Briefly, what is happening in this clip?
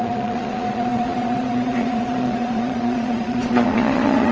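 Union BFT 90 CNC table-type horizontal boring and milling machine running with a steady hum.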